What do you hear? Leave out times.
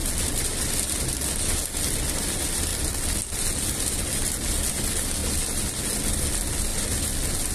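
Heavy rain falling on a moving car's windscreen and body, heard from inside the cabin, with tyres on the wet road and a steady low rumble from the car underneath. The noise holds steady throughout.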